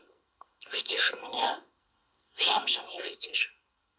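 Speech only: a voice, soft and close to whispered, says two short phrases, one about a second in and one about two and a half seconds in.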